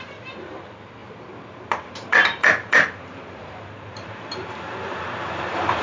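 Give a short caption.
Sharp metal-on-metal clinks with a short ringing ping from a motorcycle front fork being reassembled, the steel fork tube and hand tools knocking against the aluminium lower leg while the new oil seal is worked into place. About eight clinks.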